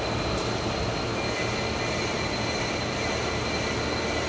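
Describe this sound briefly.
Floor-type horizontal boring mill machining the bore of a large metal housing: a steady mechanical drone with a thin high whine.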